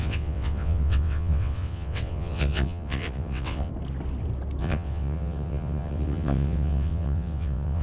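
Steady low wind rumble on the microphone and water lapping against a kayak, with scattered sharp clicks and knocks over the first five seconds or so.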